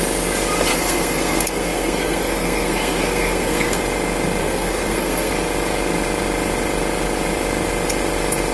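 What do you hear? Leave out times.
Scattered sharp clicks and clinks of hand tools on a diesel fuel injection pump's fittings, over a steady background hum.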